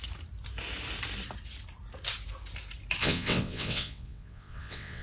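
Costume jewelry being handled: the chunky pendant pieces of a necklace clacking against each other as it is set down, then scattered small clicks and rustles of jewelry being moved on the table.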